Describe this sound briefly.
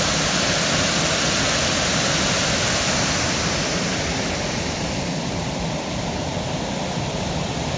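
Waterfall pouring into a pool.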